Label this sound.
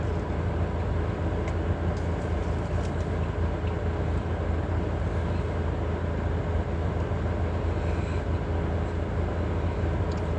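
car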